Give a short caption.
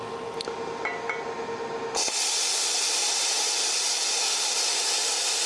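Hand-held plasma cutter, a Longevity Innovator 255i, cutting through a steel wheel rim.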